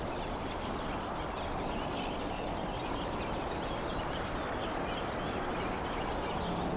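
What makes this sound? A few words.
ambience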